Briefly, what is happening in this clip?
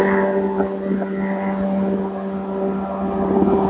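Homemade single-seat helicopter in flight at a distance.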